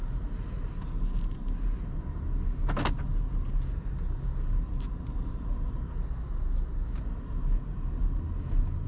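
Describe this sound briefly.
Range Rover L322's 5.0-litre supercharged V8 heard from inside the cabin, running with a steady low rumble that grows louder as the car moves off.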